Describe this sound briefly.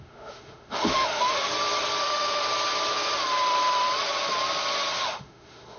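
Cordless drill spinning a screw in overhead ceiling trim.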